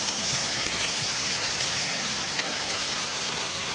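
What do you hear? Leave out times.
Heavy rain mixed with hail falling, a steady loud hiss with many scattered small knocks of hailstones striking.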